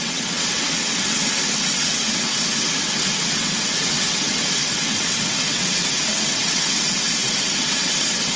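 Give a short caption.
BR Standard Class 4MT 2-6-0 steam locomotive 76079 standing with steam hissing steadily and loudly.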